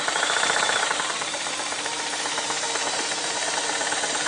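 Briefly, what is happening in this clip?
FOX portable blind-stitch hemming machine running steadily as it sews a hem, its motor hum under a rapid stitching rattle.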